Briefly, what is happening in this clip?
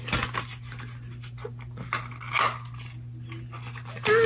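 Small cardboard eyelash box being handled and opened by hand: soft rustles and a few clicks.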